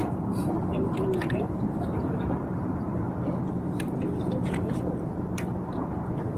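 Scattered sharp clicks and taps from fishing tackle being handled, the loudest just at the start and a few more spread through, over a steady low hum.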